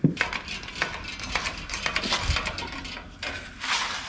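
Metal tools and engine parts clinking and scraping as they are handled, with a dull thump about halfway through.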